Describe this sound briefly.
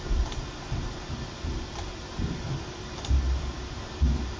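Computer mouse clicking.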